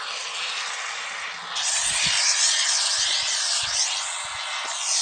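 Can of expanding spray foam hissing as foam is dispensed into a gap. The hiss grows louder about one and a half seconds in and stops shortly before the end.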